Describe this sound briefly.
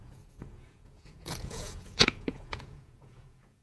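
Mouth sounds of sucking a jelly stick out of its plastic tube: two breathy slurps with sharp wet clicks and smacks.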